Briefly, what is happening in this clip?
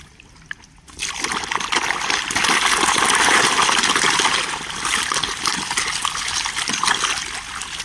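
A crowd of catfish splashing and churning the water as they feed at the surface.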